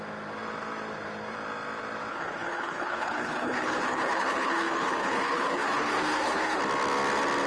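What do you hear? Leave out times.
Ducati 1098's L-twin engine heard onboard at track speed, its pitch climbing and falling with the throttle.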